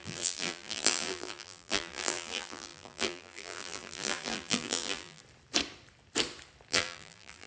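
Hands squeezing and kneading a large mass of grey slime mixed with small coloured beads, giving a run of sticky, crackling pops and squelches, the sharpest ones coming every half second to a second.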